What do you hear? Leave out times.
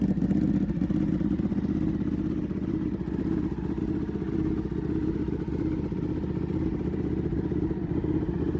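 Ducati Panigale 1299's Superquadro V-twin idling steadily through an Austin Racing aftermarket exhaust, with only slight swells in level.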